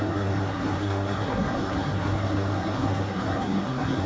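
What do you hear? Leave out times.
Hakone Tozan Railway Moha 1 electric railcar running slowly through a sharp curve, heard through an open window: the steady hum and gear whine of its nose-suspended traction motors over the running noise of the wheels on the rails.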